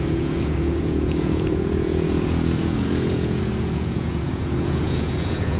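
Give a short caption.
Vehicle engine running steadily with road noise while driving, heard from inside the cab.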